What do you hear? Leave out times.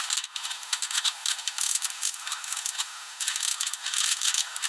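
Metal clanking and rattling of a fifth-wheel hitch being handled and set into its rails in a pickup bed, a dense run of irregular knocks and clicks.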